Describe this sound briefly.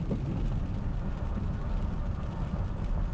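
Steady in-cabin road noise of a car driving on wet pavement: low engine and drivetrain hum with tyre hiss from the rain-soaked road.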